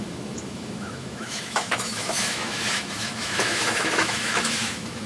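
Rustling and crackling, like movement through dry grass and brush, with a few sharp clicks, starting about one and a half seconds in and dying away near the end.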